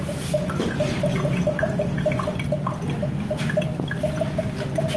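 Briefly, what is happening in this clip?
Coconut water dripping from holes punched in a coconut's eyes into the water already collected in a glass below.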